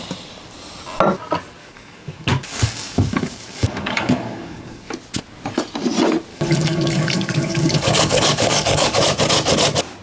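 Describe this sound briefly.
Kitchen handling noises.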